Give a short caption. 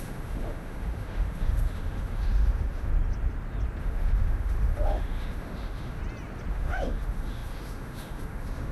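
Dogs playing fetch on grass: paw thuds and a couple of sharp knocks close to a ground-level microphone, over a fluctuating low rumble of wind on the mic. Two short, faint calls come late on.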